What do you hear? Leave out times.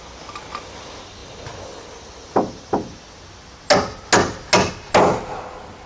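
Hammer blows on wooden roof framing, driving a nail.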